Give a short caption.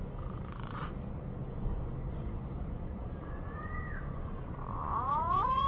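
Green pigeons (punai) calling: bouts of rising, fluty whistles mixed with crackly notes.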